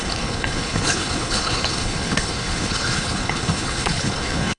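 Water washing and lapping against jetty rocks, with a few short sharp clicks and knocks from handling the fly rod and reel, the loudest two about two and four seconds in. The sound cuts off suddenly near the end.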